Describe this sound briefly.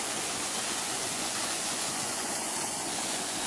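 Waterfall pouring over rocks: a steady rush of falling water.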